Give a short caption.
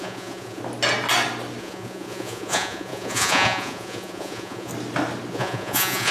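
Kitchen utensils clattering: a knife and spoon knocking and clinking against a cutting board, bowl and plate in a few short bursts.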